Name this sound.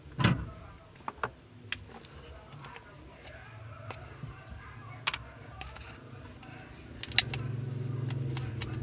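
fuse box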